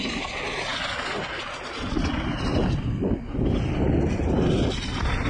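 Riding noise from an electric mountain bike on a dirt trail: wind on the camera microphone and tyres rolling over the ground, growing louder about one and a half seconds in.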